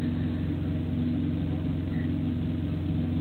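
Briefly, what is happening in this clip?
Steady low hum made of several low tones held without change.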